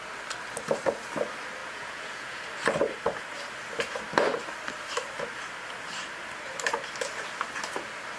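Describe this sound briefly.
Cats moving about on a wooden floor: scattered light knocks, taps and scuffs at irregular intervals.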